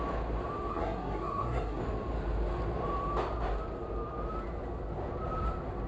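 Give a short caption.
Toronto subway train running through a tunnel: a steady rumble of wheels on rail with a high, slightly wavering whine held throughout, and a few sharp clicks from the track.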